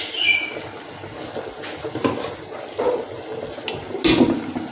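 A metal cooking pot and its lid being handled: a short squeak near the start, a few light knocks, then one louder clank with a brief ring about four seconds in.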